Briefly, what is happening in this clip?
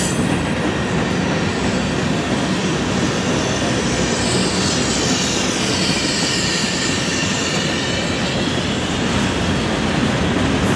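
Freight train cars rolling past close by: a steady loud rumble of steel wheels on the rails.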